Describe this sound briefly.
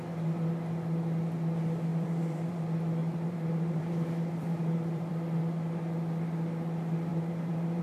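Running noise inside a rubber-tyred automated people-mover car on its guideway.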